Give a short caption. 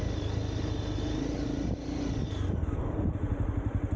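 Red sport motorcycle's engine running as the bike rides along a wet road at low speed, heard from the rider's helmet camera with wind rushing over the microphone.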